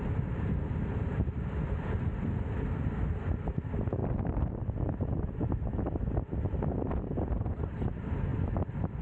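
Wind rushing over a bike-mounted camera's microphone while riding a road bike at speed, a steady low rumble with small scattered knocks from the road.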